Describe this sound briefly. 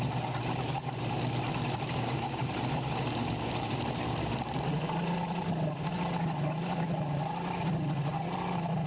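Needle-nose STV drag boat's engine idling.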